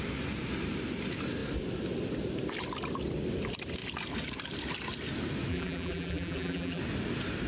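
Steady wind rumble on the microphone, with water splashing and sloshing in a shallow rock pool from about two and a half to four and a half seconds in as a thrashing eel-like fish is grabbed by hand.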